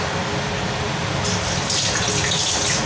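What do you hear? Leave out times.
Sauce poured from a bottle into a wok of dark liquid: a light splashing trickle.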